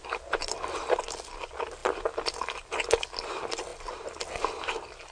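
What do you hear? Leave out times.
Close-miked chewing of roast chicken.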